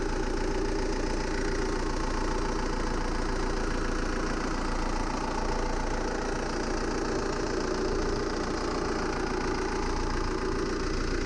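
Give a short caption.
Sailing yacht's inboard diesel engine idling steadily, heard close up inside the engine compartment.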